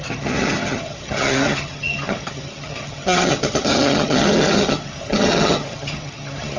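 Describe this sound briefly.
Ship's interior room tone: a steady low rumble of machinery and ventilation.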